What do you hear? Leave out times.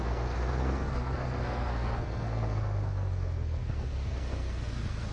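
BMW R1200R LC's liquid-cooled boxer twin running steadily at low revs.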